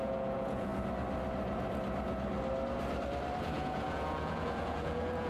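EMD diesel locomotive engine idling: a steady deep throb, with whining tones above it that drift slowly up and down.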